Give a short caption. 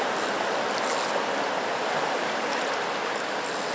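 Fast river current rushing through a choppy riffle: a steady wash of water noise.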